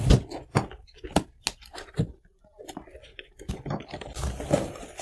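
Cardboard shipping box and its paper label being torn and pulled open by hand: a run of irregular rips, crackles and scrapes, with a short pause near the middle.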